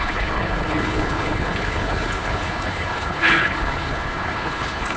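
Large aluminium pot of water boiling hard on a burner, giving a steady rumbling hiss. A short horn toot sounds once about three and a half seconds in.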